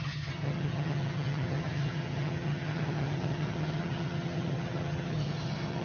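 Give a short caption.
Loaded coal train passing: a steady rumble and rattle of hopper cars rolling on the rails.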